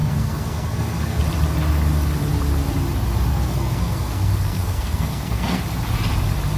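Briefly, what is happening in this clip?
Potato slices deep-frying in a wok of oil, sizzling, under a louder low engine-like rumble with shifting tones.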